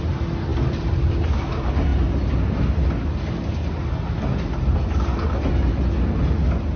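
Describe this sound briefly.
Automatic rigid box wrapping machine and its conveyor running: a steady low hum with continuous mechanical clatter.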